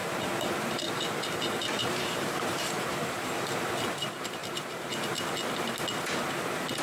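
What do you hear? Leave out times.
Fingertips and a wooden toothpick rubbing and scraping caked soil off a cast brass CSA belt plate.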